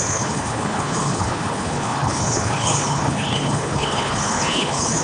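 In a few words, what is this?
bird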